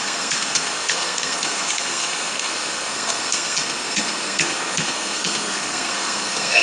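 A computer keyboard being typed on: about a dozen faint, irregular key clicks with short pauses between them.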